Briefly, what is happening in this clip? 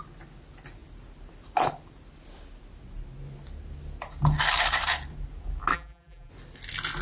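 Small plastic makeup packaging being handled.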